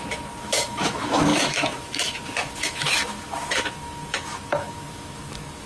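Light clicks and taps from small objects being handled, about ten of them in the first five seconds, with a brief rustle about one and a half seconds in.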